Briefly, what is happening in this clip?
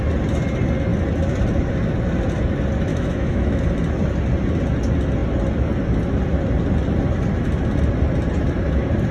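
Steady cabin noise inside a Boeing 777 airliner on final approach.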